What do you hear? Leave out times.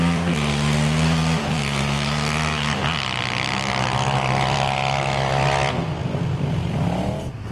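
Sport quad engine through an Empire aftermarket exhaust at full throttle, launching up a sand drag hill and shifting up through the gears, with the pitch stepping down at each shift.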